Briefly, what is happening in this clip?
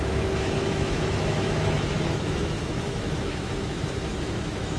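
Inside a coach driving at night: steady engine and road noise with horn toots.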